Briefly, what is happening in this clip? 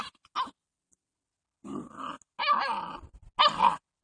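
Seven-week-old Doberman puppies growling and barking at each other in play, in about half a dozen short bursts.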